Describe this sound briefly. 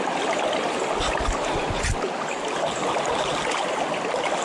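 Shallow river riffle flowing and trickling steadily.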